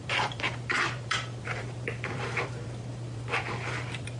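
A utensil scraping and clicking against the inside of a black plastic takeout bowl, scooping up the last of the food: a quick run of scrapes in the first second or so, then scattered ones.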